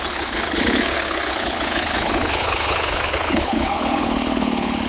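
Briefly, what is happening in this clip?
Beta enduro motorcycle engine running at low revs, blipped up in repeated bursts of throttle as the bike is worked slowly over rocks, with a few sharp knocks in between.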